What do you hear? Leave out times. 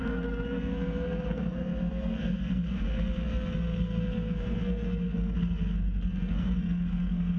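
MG Midget race car's four-cylinder engine heard from the open cockpit, running at moderate revs while following a safety car.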